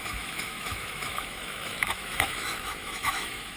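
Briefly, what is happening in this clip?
2008 Suzuki RM250 two-stroke dirt bike being ridden along a trail, its engine under a rush of wind noise, with a few sharp knocks.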